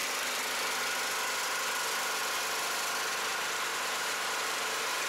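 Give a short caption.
Small-engine pressure washer running steadily, with the hiss of its high-pressure water jet.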